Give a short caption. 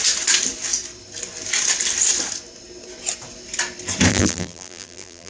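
Close mouth sounds of licking and eating a seasoned pickle.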